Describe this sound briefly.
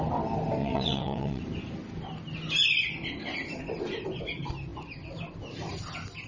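Chickens clucking.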